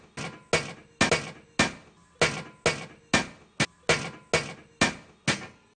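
A run of about a dozen sharp hits, roughly two a second with a couple coming closer together, each dying away quickly; the run cuts off abruptly near the end.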